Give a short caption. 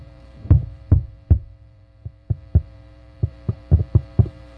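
Metal taps on a steel beam, picked up by a microwave-oven transformer clamped to the beam and played through a stereo speaker as sharp knocks.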